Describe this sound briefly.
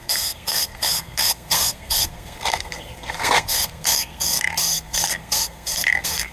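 Aerosol spray-paint can of black paint being shaken.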